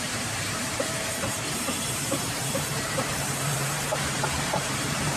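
Band sawmill running, its vertical blade cutting lengthwise through a log: a steady rushing noise with scattered short clicks, a low hum coming in about three and a half seconds in and one sharper knock shortly after.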